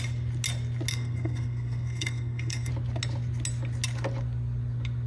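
Scattered sharp metallic clicks, about one or two a second, from a ratchet slowly loosening the screw of a chain breaker tool on an engine timing chain; the clicks stop about four seconds in, leaving a steady low hum.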